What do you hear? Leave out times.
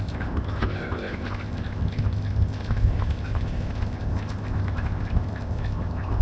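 Mallard ducks calling now and then at the water's edge, faint short calls over a steady low rumble.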